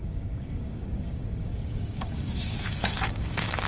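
Compressed air and shampoo foam spraying out of a pressurised plastic bottle as its cap is opened: a sputtering hiss that starts about two seconds in and grows loudest near the end.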